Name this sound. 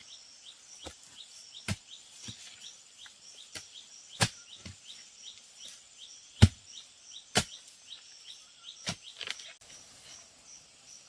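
digging tool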